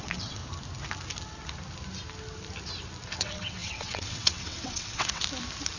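Metal tongs clicking and scraping on a wire grill rack as chicken feet are turned over charcoal, with light sizzling. The sharpest click comes about four and a half seconds in, and a few more come near the end.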